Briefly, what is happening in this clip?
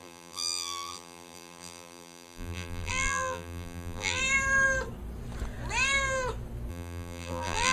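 Domestic cat meowing.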